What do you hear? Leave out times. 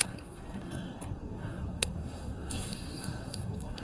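A baitcasting reel gives a few sharp clicks during a cast.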